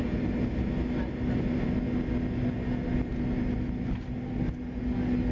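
Cabin noise of a McDonnell Douglas MD-88 taxiing: a steady rumble from the wheels and airframe under a constant hum from its tail-mounted Pratt & Whitney JT8D turbofans at low power.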